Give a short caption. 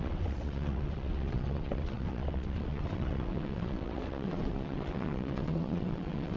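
Toyota Sequoia's engine running steadily at low trail speed over a low rumble of the drive on rough gravel, with wind buffeting the microphone.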